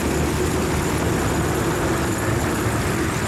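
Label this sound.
motor grader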